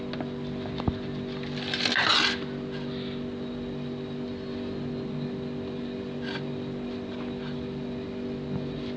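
A knife clinking and scraping against a metal tray as it cuts through a slab of barfi, with one louder scrape about one and a half seconds in and a few faint ticks after it, over a faint steady hum.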